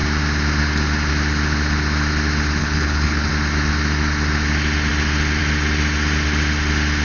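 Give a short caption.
A large engine idling steadily at constant speed, a low even drone that does not change throughout.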